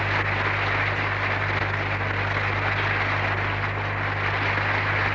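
Audience applauding in a hall, a steady dense clapping, over a constant mains hum in the old recording.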